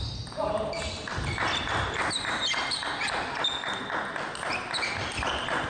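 A table tennis rally: the celluloid ball clicking off the bats and bouncing on the table, in a large, echoing sports hall.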